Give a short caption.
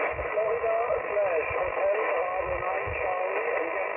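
An amateur radio transceiver's speaker playing a faint voice buried in static, thin and narrow-sounding, a station answering the call that is too weak to copy in full.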